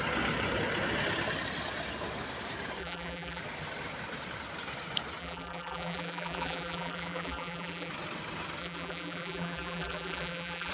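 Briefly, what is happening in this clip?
Light diesel truck engines running at low speed as loaded trucks crawl by over a rough road.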